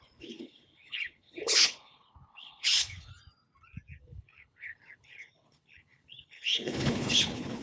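Parrots calling: short chirps and two louder harsh screeches in the first half, then scattered softer chirps. Near the end comes a louder burst of rustling noise.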